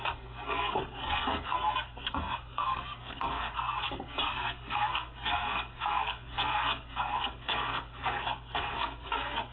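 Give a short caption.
Hand plane cutting along the edge of a wooden panel to round it into a bullnose, in quick short strokes.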